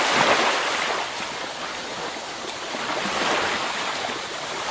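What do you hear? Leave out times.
Coloured pencil shading on paper.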